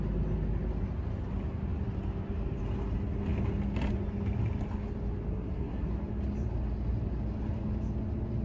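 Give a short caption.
Steady low rumble of a city bus's engine and tyres heard from inside the cabin while it drives along.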